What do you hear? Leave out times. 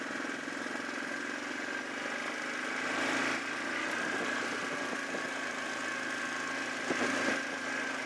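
Yamaha Kodiak 400 ATV's single-cylinder four-stroke engine running steadily under way.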